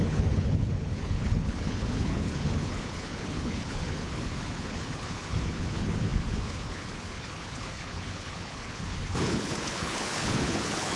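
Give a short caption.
Thunderstorm: heavy rain pouring down.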